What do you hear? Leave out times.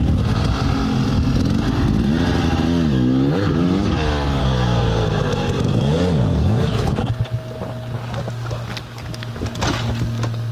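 Dirt bike engine revving hard in repeated rising and falling surges.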